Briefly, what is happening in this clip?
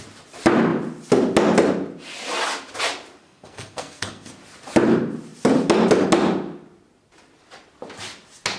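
Hand strikes on a Wing Chun wall-bag dummy, a wall-mounted board of padded wall bags with a movable dummy arm: quick runs of thuds and knocks as the arm is deflected and the pads are hit with backfists and rapid chain punches.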